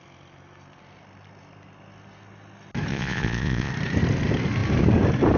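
A faint low hum, then an abrupt cut about three seconds in to a loud, steady rush of a motorcycle riding over a gravel road, with wind on the microphone, getting a little louder.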